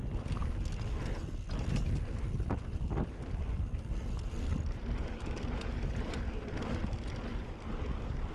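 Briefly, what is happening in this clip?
Wind buffeting a GoPro's microphone on a mountain bike ridden over dirt singletrack, with tyre noise on the dirt and frequent clicks and rattles from the bike over bumps.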